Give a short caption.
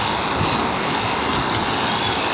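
Andis AGC two-speed electric dog clippers with a 3 3/4 FC blade running steadily while trimming the fur around a dog's muzzle.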